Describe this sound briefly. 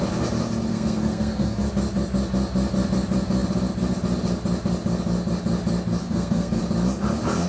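Full-bridgeport Mazda rotary engine on a Weber 50 DCOE carburettor, running steadily.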